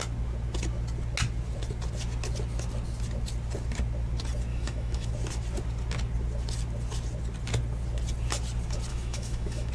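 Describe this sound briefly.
Football trading cards being flipped and slid through the hands, card stock making small clicks and flicks.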